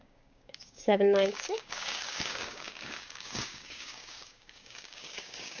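Small plastic zip bags of diamond-painting drills crinkling as they are handled and shuffled, starting about two seconds in, with a few faint clicks. A short spoken word comes just before.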